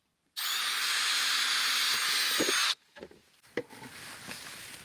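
Cordless drill boring a drain hole through a plastic 5-gallon bucket lid, running steadily for about two and a half seconds and stopping abruptly. A few light knocks of the plastic bucket being handled follow.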